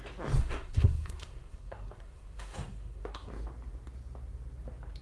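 Two dull thumps close together near the start, then faint scattered clicks of a plastic bottle being handled and drunk from.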